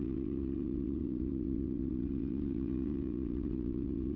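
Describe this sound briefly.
Ducati Streetfighter 1098's L-twin engine running steadily as the motorcycle cruises, heard from on board.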